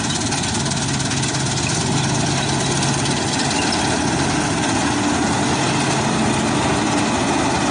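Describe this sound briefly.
New Holland 8070 combine harvester running while cutting standing grain: a steady low diesel hum under the dense noise of its header and threshing machinery.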